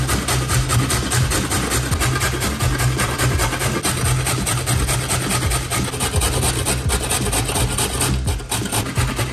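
A carrot being grated on a stainless steel box grater that stands on a wooden board: quick, even rasping strokes, about four to five a second.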